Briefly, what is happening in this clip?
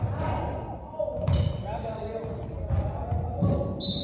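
Basketball game in a gym: a ball bouncing on the hardwood court amid indistinct shouts and chatter from players and spectators, echoing in the large hall.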